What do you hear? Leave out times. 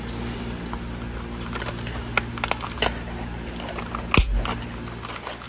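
Plastic case of a portable cassette player being handled and pressed shut: small scattered clicks.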